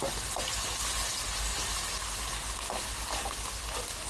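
Chopped onions, green chillies and curry leaves sizzling in hot oil in a metal kadai while a slotted metal spatula stirs them, with a few light taps and scrapes of the spatula against the pan.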